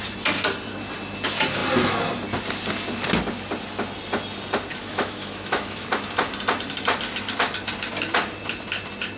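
A series of sharp clicks or taps, scattered at first with one louder knock about three and a half seconds in, then coming fairly evenly about three a second and quickening near the end.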